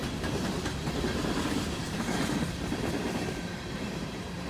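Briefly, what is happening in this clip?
Empty freight coal hopper cars rolling past, their steel wheels clacking rapidly over the rail joints over a steady rumble.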